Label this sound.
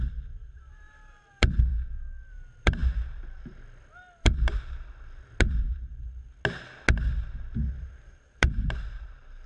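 fireworks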